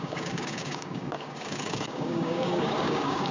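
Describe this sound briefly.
Stiff-bristled brush scrubbing a soap-lathered Nike Air Max 90 sneaker: a steady scratchy rubbing dotted with small clicks and crackles of foam.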